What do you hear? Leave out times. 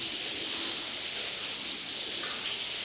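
Rug washing.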